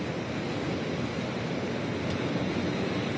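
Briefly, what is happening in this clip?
Stormy sea surf breaking and washing along a rock seawall, a steady rushing noise without let-up.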